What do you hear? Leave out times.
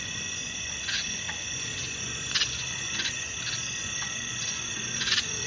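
Night insect chorus: crickets and other insects chirring steadily at several high pitches.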